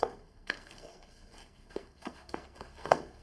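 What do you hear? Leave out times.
Food-prep knocks: a kitchen knife slicing bread down onto a cutting board, with a spoon working paste in a metal mixing bowl.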